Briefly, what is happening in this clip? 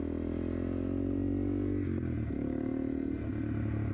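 Yamaha TW200's single-cylinder four-stroke engine pulling the bike along.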